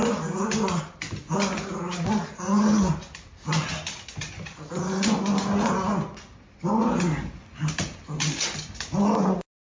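Two Cavalier King Charles spaniels play-wrestling and growling, a string of growls about a second long each, one after another, with scattered sharp clicks between them.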